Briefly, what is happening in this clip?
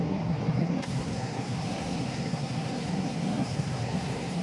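Gravity-feed paint spray gun hissing as clear coat is sprayed onto motorcycle body panels in long passes, the hiss cutting off briefly several times when the trigger is released. A steady machine hum runs underneath.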